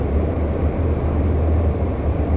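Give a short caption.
Steady in-flight cockpit noise of a HondaJet, the twin GE Honda HF120 turbofan business jet: a constant low hum under an even rush of airflow, unchanging throughout.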